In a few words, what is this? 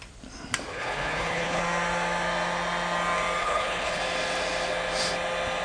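heat gun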